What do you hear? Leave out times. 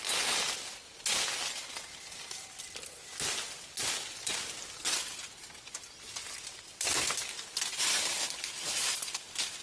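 Dry leaves and twigs crackling and snapping in quick, irregular bursts as forest saplings and branches are grasped and pulled, with a few quieter spells in between.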